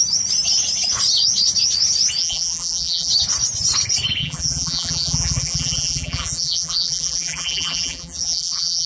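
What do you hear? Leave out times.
Bird-lure recording of small songbirds.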